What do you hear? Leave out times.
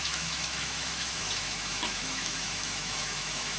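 Corn and shrimp fritters frying in very hot oil in a wok: a steady sizzle with small crackles.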